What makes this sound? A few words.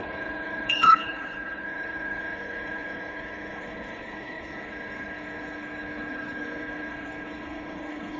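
press brake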